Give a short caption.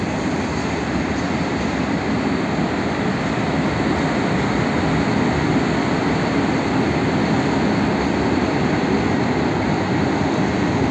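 A PKP Cargo ET22 electric locomotive shunting a rake of PKP Intercity coaches through the station, a steady rolling noise of wheels and running gear.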